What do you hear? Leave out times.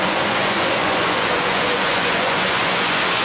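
Modified pulling tractor with several supercharged engines running at full throttle as it drags the weight-transfer sled down the track.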